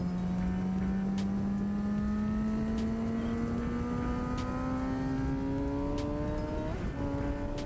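Suzuki GSX-R sport bike's inline-four engine pulling in gear while riding, its note rising slowly as the bike gains speed, with a brief break in the note about six and a half seconds in. Wind noise runs underneath.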